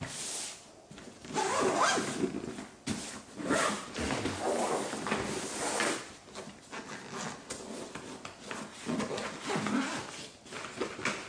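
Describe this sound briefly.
Handling noise from rummaging through a soft fabric tackle bag: nylon rustling, the bag's flaps and pockets being pulled open, and gear shifting and knocking inside, in uneven bursts with a few sharp clicks.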